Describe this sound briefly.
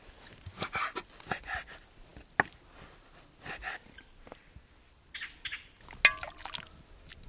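A large knife cutting cooked lamb on a wooden board: repeated slicing and crunching through meat, fat and gristle, with sharp knocks as the blade hits the board.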